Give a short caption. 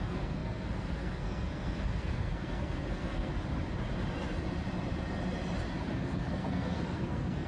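Double-stack intermodal freight train's container well cars rolling past, steel wheels rumbling steadily on the rails.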